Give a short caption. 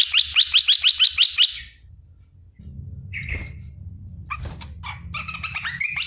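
Olive-winged bulbul singing.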